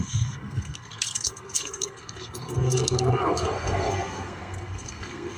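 Footsteps crunching on gravel with light jingling and rattling clicks. A low steady hum comes in for about two seconds midway.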